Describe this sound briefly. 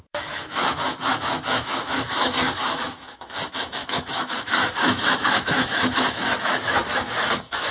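Sandpaper rubbed by hand over a painted ceiling in rapid back-and-forth strokes.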